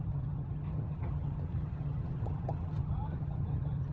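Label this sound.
engine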